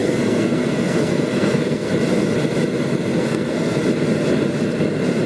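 Engine of the vehicle carrying the camera, running steadily with a loud, even rumble and no pauses or changes.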